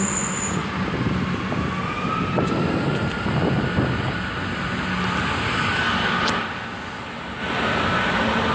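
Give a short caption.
Road traffic passing close by.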